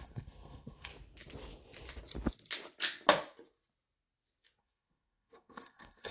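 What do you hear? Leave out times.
Small crowbar prying at the nailed-shut lid of a pine gift crate.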